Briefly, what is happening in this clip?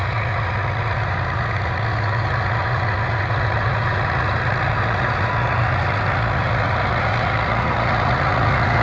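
Fiat 480 tractor's three-cylinder diesel engine running steadily under load, pulling a rotavator through dry soil. It grows louder as the tractor comes closer.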